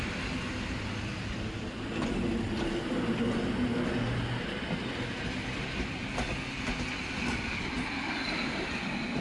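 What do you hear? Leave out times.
EN57 electric multiple unit pulling away from the platform and passing close by. It gets steadily louder as it gathers speed and the cars go past.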